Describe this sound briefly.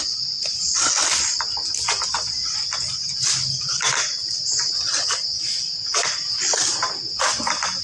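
Insects droning with a steady high-pitched buzz, crossed by many irregular rustles and snaps of vegetation.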